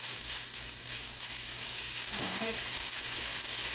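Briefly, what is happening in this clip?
Sliced deli meat sizzling steadily in a little vegetable oil in a frying pan, stirred with a fork.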